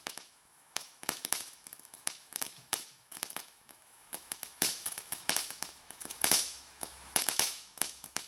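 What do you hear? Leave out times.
Crackling ground firework fountain: a dense, irregular stream of sharp pops and crackles as it throws sparks.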